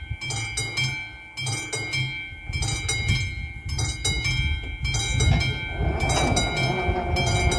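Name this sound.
crossing bell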